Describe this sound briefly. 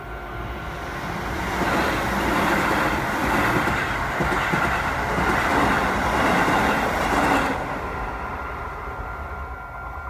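Japanese level-crossing alarm ringing steadily while the barriers are down.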